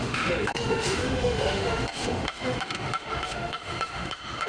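Metal spatula stirring food on a steel griddle pan, then striking the pan in a quick run of sharp, ringing metallic clinks, about three or four a second, through the second half.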